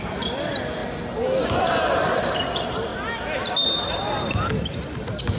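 Live basketball play on a hardwood court in a large arena: a ball bouncing, sneakers squeaking and footsteps, with players' voices calling out. The voices are loudest about halfway through.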